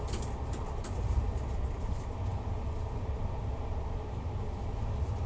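Steady low rumble of a moving passenger train, heard from inside an air-conditioned sleeper coach, with a few faint clicks near the start.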